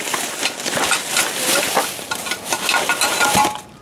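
Plastic packaging and a paper bag rustling and crinkling as electrical parts are handled, with scattered small clicks and taps. It stops about half a second before the end.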